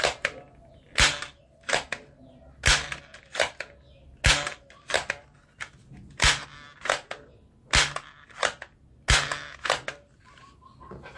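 Plastic toy pump-action gun being worked by hand: sharp plastic clacks, each loud clack followed about half a second later by a softer one, repeated about seven times at roughly one-and-a-half-second intervals.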